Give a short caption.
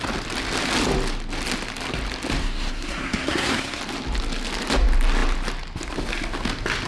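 Clear plastic bag and bubble-wrap packaging crinkling and rustling as it is worked off a resin 3D printer.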